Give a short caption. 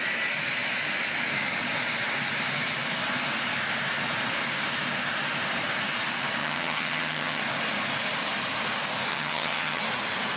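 Airbus A380 taxiing, its four Engine Alliance GP7200 turbofans running at taxi power.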